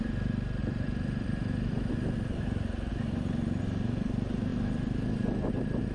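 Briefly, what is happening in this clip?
Jawa motorcycle's single-cylinder engine running on the road.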